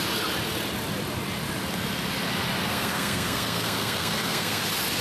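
Steady road traffic noise from passing cars, with a low engine hum. It grows a little louder toward the end.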